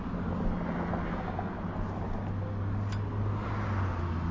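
A car engine idling steadily with a low hum over a rushing background noise; the hum fades out a little before the end.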